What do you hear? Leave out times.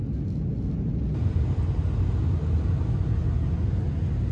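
Jet airliner cabin noise: a steady, loud low rumble of engines and rushing air heard from inside the cabin.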